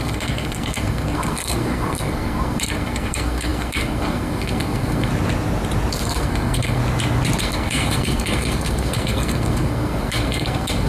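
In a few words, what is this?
screwdriver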